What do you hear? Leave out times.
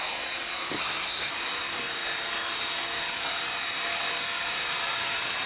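Electric Belt-CP RC helicopter with wooden main blades spooling up.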